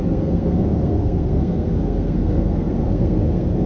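Steady low rumble of a car driving along a road, engine and tyre noise heard from inside the cabin.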